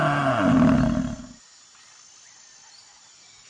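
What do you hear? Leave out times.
A buffalo's bellow.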